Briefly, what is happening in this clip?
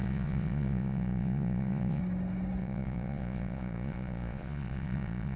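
Corvette C6's V8 engine droning inside the cabin while driving.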